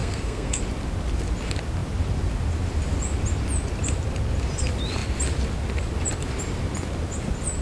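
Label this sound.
outdoor ambience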